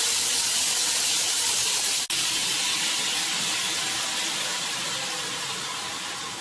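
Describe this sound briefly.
Belt grinder running with a steel knife blade held freehand against the abrasive belt to grind a bevel, a steady loud hiss.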